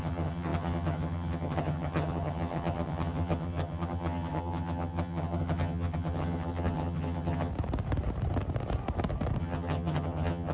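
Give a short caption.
Aerial fireworks display at full barrage: a dense, unbroken string of shell bursts and crackling over a steady low rumble.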